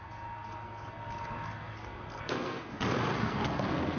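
Explosive demolition charges going off on a harbour container crane: a sharp bang about two and a half seconds in, then a louder blast half a second later, followed by continuing heavy noise.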